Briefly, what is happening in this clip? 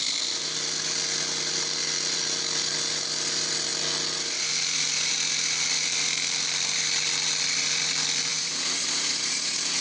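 Cordless angle grinder with a diamond blade cutting a shallow groove into a concrete floor: a steady motor whine with the hiss of the blade grinding through concrete.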